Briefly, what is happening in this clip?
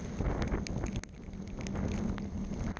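Heavy rain and wind noise on a bicycle-mounted GoPro riding through a thunderstorm, with many raindrops ticking on the camera housing and tyres hissing on the wet road.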